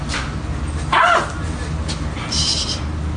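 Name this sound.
dog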